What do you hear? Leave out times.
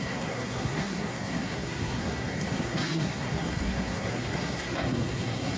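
Powered roller conveyor running steadily, a constant mechanical noise with a faint high whine, with a few short knocks and clatters as cardboard cartons ride over the rollers.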